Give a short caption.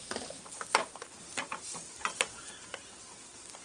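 Slotted metal spatula scraping and clicking irregularly against a stainless steel pan as chopped garlic and shallots sizzle in butter.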